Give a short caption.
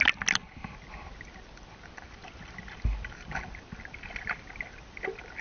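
River water splashing and gurgling around a camera dipped just under the surface.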